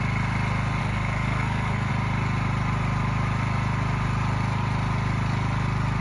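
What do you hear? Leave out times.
Small gas engine of a trailer-mounted hydraulic log splitter running steadily.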